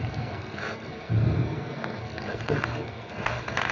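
Corded electric drill running in short bursts as a twist bit bores through an aluminium angle and section, with a few sharp metallic clicks near the end.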